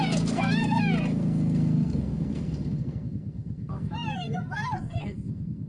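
Riding lawn mower engine running, its note dropping lower and pulsing about one and a half seconds in. High-pitched cries rise and fall over it twice, near the start and again around three and a half seconds in.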